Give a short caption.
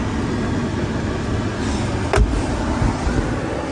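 Steady low hum inside a car's cabin.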